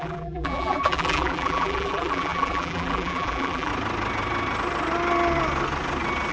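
Tractor engine idling steadily, with a brief dip in the sound just under a second in.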